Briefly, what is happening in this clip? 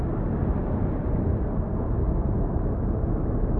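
Steady low rumble of an approaching thunderstorm, loud and unbroken.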